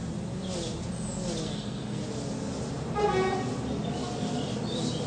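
Outdoor background with a steady low hum and small birds chirping now and then, broken about halfway through by one short horn-like honk.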